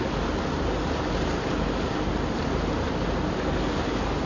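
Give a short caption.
Steady drone of a boat's engine with water rushing past the hull and wind buffeting the microphone, unchanging throughout.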